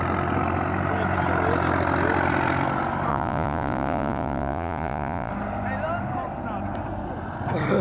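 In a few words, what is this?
tractor engine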